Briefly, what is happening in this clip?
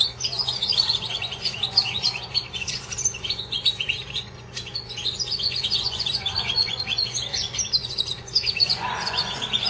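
A young cage songbird in its first year singing long runs of rapid, high twittering chirps. It pauses briefly a few times.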